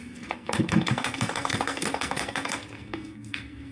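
A rapid run of light clicks or taps, about ten a second, lasting about two seconds, then a few scattered clicks over a faint steady hum.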